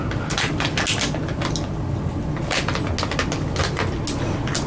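Plastic gummy-candy bag crinkling, with irregular sharp crackles and clicks as it is handled.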